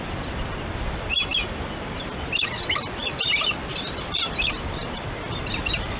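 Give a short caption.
Galahs calling.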